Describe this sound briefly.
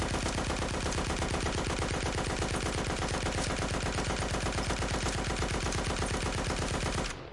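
Machine gun firing one long continuous burst of rapid, evenly spaced shots.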